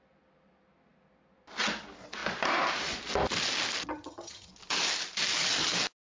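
Clear plastic bag crinkling and rustling as it is handled, in several loud spells starting about two seconds in, with a dull knock partway through.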